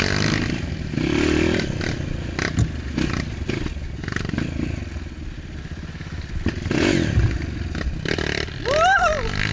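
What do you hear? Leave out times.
Off-road dirt bike engine running while riding a rough dirt trail.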